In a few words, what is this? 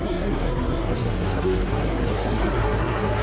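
motorcycle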